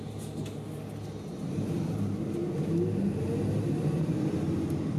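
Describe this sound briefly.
Route bus heard from inside the cabin while under way: its engine drones and rises and falls in pitch as the bus pulls away and changes speed.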